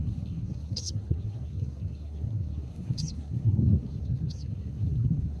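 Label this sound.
bird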